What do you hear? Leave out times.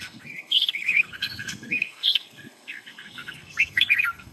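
Caged red-whiskered bulbul singing.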